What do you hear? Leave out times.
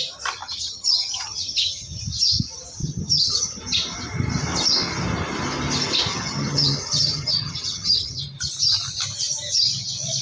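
Small birds chirping rapidly and continually, many short high calls.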